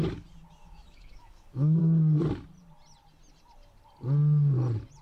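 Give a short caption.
Male lion roaring: a long bout of a dozen or more deep calls. The early calls are longer and run together.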